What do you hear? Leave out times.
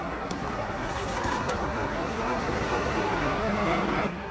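Airbus A350-900 climbing away after takeoff, its Rolls-Royce Trent XWB engines at takeoff power: a steady, loud rumble of jet noise.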